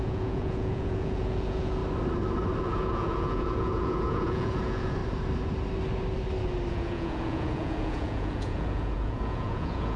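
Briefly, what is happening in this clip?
Ford Focus RS Mk3's 2.3-litre turbocharged four-cylinder running as the car is driven, heavily mixed with tyre roar and wind noise.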